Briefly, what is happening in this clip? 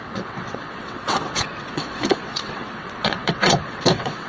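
Socket ratchet wrench clicking in runs of quick clicks as the mounting bolts of a power window motor are turned on the door's window regulator, with brief pauses between runs.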